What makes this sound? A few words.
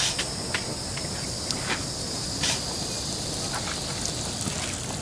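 insects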